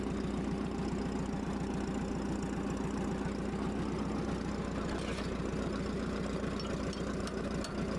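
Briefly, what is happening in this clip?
Small tractor's engine running steadily at idle, with an even pulsing beat. A few light clicks are heard over it.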